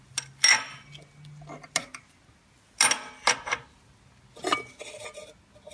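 Metal clinks and scrapes as a failed clutch release bearing, come apart into pieces, is slid off the input shaft of a BMW 7-speed SMG gearbox. About half a dozen sharp clinks, the loudest just under a second in and about three seconds in.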